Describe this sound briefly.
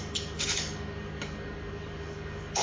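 Small clicks and knocks from handling the plastic lung volume recruitment kit.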